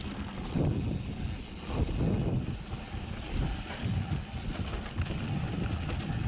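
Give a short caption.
Mountain bike riding down a steep, rough dirt trail: tyres on dirt and the bike rattling and knocking over bumps, over a heavy low rumble.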